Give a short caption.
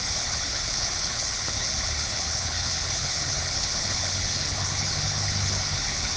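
Fountain jets splashing steadily into a water-filled basin, a continuous hiss of falling water, over a steady low rumble.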